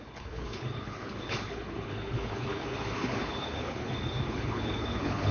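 Steady low background rumble with hiss, slowly growing a little louder, with a faint high tone that comes and goes and a couple of faint clicks early on.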